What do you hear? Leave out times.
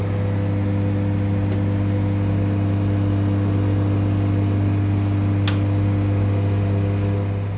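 Electrolux EMG23K38GB 23-litre microwave oven running with a steady hum.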